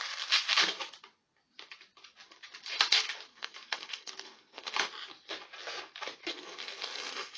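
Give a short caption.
Long latex modelling balloon squeaking and rubbing in the hands as it is twisted into a balloon dog, an irregular string of squeaks with a couple of short pauses.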